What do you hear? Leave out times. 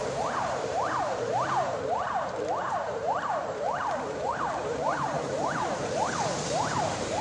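Emergency-vehicle siren sounding a fast yelp.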